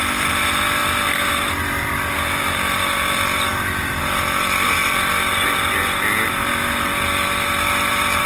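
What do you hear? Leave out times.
Polaris Outlaw 500 quad's single-cylinder four-stroke engine running under way.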